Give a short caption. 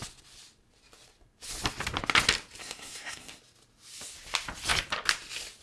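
Sheets of paper being handled, rustling and crinkling in irregular bursts, some louder than others.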